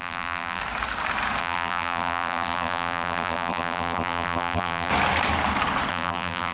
Sound effects > Vehicles
ev driving by